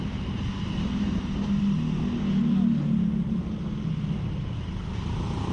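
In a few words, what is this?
scooter engine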